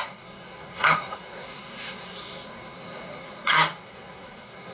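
Dishes clinking as ingredients are tipped into a ceramic mixing bowl: three short knocks, one at the start, one about a second in and one nearer the end.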